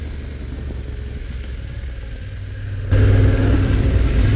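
A steady low rumble, then about three seconds in the louder, steady running of a Yamaha Ténéré 700's parallel-twin engine heard from the rider's seat, riding along a forest dirt track.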